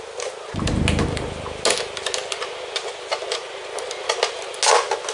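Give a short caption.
Irregular clicks, taps and knocks from hands swapping the wheels on an RC car, with plastic wheels and parts set down on a table and a few louder thumps.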